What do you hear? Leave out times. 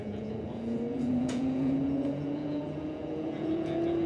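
A West Midlands Metro CAF Urbos tram pulling away from a stop, heard from inside.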